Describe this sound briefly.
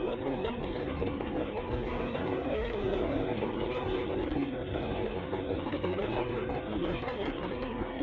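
Freight train cars rolling past at steady speed: a loud, continuous noise of steel wheels on rail, with repeated wheel clicks.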